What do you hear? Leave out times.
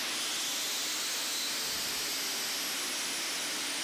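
Boeing 747-400 air-driven hydraulic pumps running hard on ground pneumatic air during a landing gear swing test, a loud steady rush with a faint steady hum.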